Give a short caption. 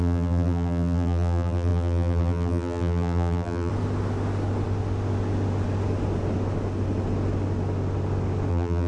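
2006 Ducati Monster 620's air-cooled L-twin engine running at cruising speed.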